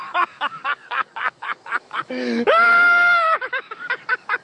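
Loud laughter in quick bursts of 'ha-ha-ha', broken about two and a half seconds in by one long drawn-out cry.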